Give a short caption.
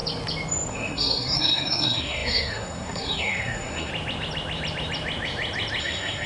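Woodland songbirds singing.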